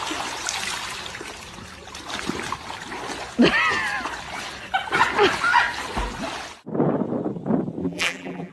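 Dogs splashing as they swim in a pool, with a couple of short high calls partway through. After a break about six and a half seconds in, a quieter stretch with one sharp click.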